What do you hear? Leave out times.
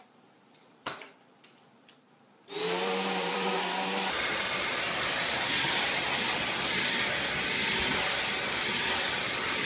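Near quiet with a few soft clicks.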